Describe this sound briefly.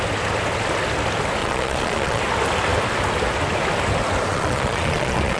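Swollen, fast-flowing floodwater of a river rushing steadily past the bank.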